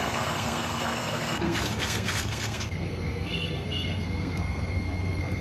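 Hot oil sizzling in a large wok as potatoes are fried, over a steady low rumble of street traffic. About one and a half seconds in, a few short scraping strokes come through, and about three seconds in the sizzle drops away, leaving mainly the rumble.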